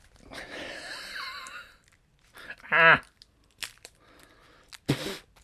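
Plastic shrink wrap crinkling and tearing as it is pulled off a deck of cards. About three seconds in comes a short, loud vocal sound from the man, and a shorter one near five seconds.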